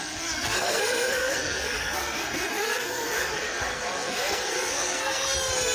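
Several 1/8-scale nitro buggy engines on the track, winding up and down in pitch, one buggy rising more loudly near the end as it accelerates.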